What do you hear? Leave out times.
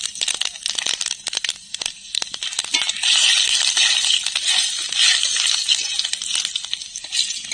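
Whole spice seeds crackling and popping in hot oil in a wok, with a spatula stirring.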